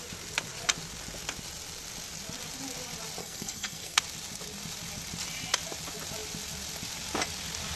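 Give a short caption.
Tomato and onion masala sizzling in a wok while a wooden spatula stirs it, knocking sharply against the pan now and then.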